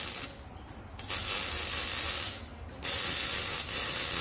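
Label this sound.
welder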